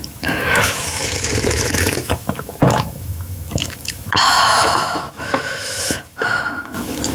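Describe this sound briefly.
Close-miked wet chewing of soft, chewy squid innards.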